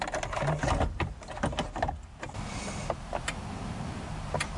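Plastic clicks and knocks as a car stereo head unit is pushed and seated into the dash kit, a quick run of them in the first couple of seconds and a few more later, over a steady background noise.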